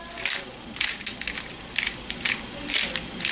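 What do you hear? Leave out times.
Aolong v2 3x3 speedcube being turned through a Y-perm algorithm.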